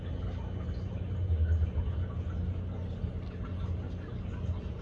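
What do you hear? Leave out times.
Aquarium pump and circulating water.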